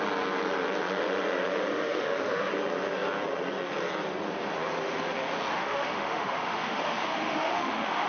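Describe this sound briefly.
A pack of 250cc micro sprint car engines racing around a dirt oval, several engines at once, their pitch rising and falling as the cars go down the straights and through the turns.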